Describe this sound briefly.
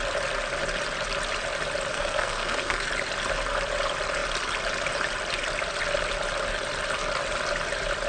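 Steady rain falling, a continuous even hiss with fine patter, picked up by a trail camera's built-in microphone.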